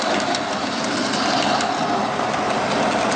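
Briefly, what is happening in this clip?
Model trains running on the layout: locomotive and coaches rolling over the track with a steady rumble and clickety-clack of wheels over rail joints.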